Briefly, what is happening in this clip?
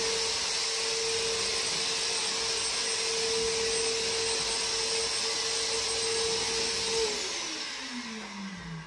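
Handheld electric insecticide fogger (ULV cold fogger) running while spraying.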